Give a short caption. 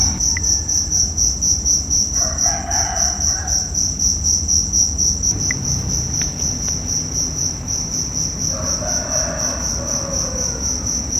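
Insects trilling steadily in a high, fast-pulsing drone.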